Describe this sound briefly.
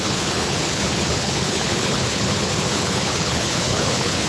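Rushing stream water, a loud, steady, even hiss that does not change.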